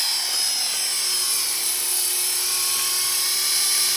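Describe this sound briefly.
E-sky Belt CP electric RC helicopter flying: a high-pitched whine from its motor and gears over the rotor hum, gliding up and down in pitch as it moves around.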